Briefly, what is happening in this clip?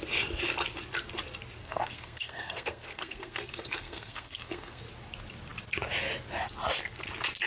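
Close-miked wet eating sounds: chewing and mouth smacking on garri fufu and vegetable soup, mixed with squelching as a bare hand picks through the oily soup and meat in a glass bowl. Irregular crackly clicks run throughout.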